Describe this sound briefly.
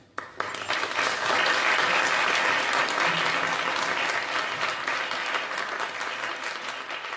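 Audience applause in a concert hall.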